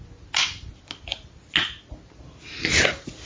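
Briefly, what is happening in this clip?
A few short, sharp clicks and taps from handling a metal rechargeable torch and its battery.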